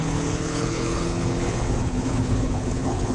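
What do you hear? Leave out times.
High-compression naturally aspirated 2.0-litre four-cylinder Miata engine with individual throttle bodies, heard from inside the car at speed on track: revs climb repeatedly and drop back at shifts and under braking, over a constant rush of wind and road noise.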